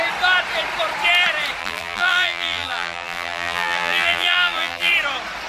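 A man shouting and yelling excitedly in long, high-pitched, drawn-out cries, celebrating a goal, with a few dull thumps among the shouts.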